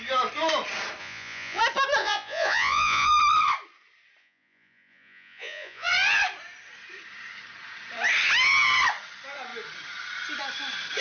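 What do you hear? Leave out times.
Loud, excited screaming and shrieking from a man and a woman, in several long shouts and many short cries, as blue smoke pours from hand-held gender-reveal smoke cannons.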